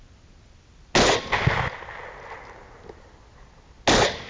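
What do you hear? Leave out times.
Rifle shots from a 6.8 SPC AR-style rifle.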